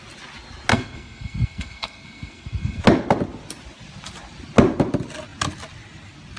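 Hatchet chopping into a weathered wooden 4x4 post: three hard strikes about two seconds apart, the middle one the loudest, with a few lighter knocks between them.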